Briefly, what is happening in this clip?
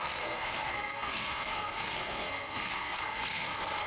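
A machine running steadily and loudly, its noise peppered with irregular clicks.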